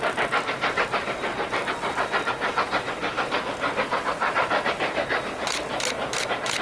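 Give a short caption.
Distant exhaust of narrow-gauge K-36 steam locomotive 487 working steadily as it approaches, a continuous rhythmic chuffing.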